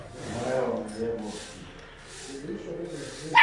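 Indistinct men's voices talking, with a brief sharp sound just before the end.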